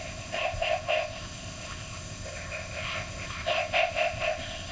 青蛙ㄚ 婆的家, Puli Township - Frog calls
Frog calls
Binaural recordings
Sony PCM D100+ Soundman OKM II